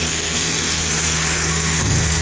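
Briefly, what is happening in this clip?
Steady hum of shop machinery, several low drones with a fainter whine above them.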